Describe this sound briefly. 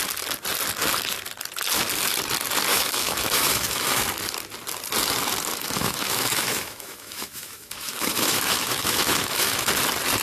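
Plastic courier mailer bag crinkling and tearing as it is pulled open by hand, with a few sharp crackles.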